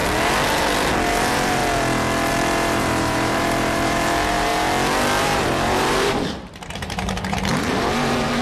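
First-generation Chevrolet Camaro drag car doing a burnout: the engine is held at high revs with the rear tyres spinning on the tarmac for about six seconds. Then the revs drop off abruptly, rise again briefly and settle to a steadier, lower running note.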